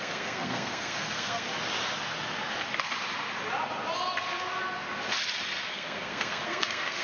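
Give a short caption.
Ice hockey play in a rink.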